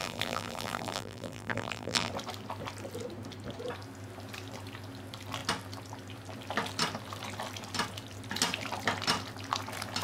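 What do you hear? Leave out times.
Thick chicken curry being stirred with a spatula in a pot.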